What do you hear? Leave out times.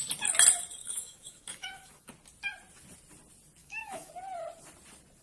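Cat meowing over and over in short, high calls that rise and fall.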